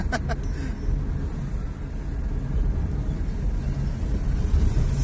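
Road and engine noise inside a moving car's cabin: a steady low rumble, with two short clicks just under half a second in.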